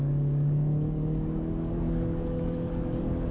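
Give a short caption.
Saab 9-3 Aero's turbocharged four-cylinder engine heard from inside the cabin while being driven on track.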